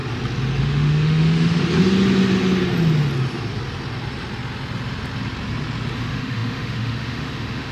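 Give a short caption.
Diesel engines of John Deere tractors running at work.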